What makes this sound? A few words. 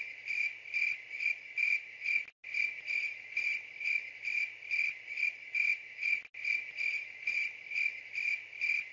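cricket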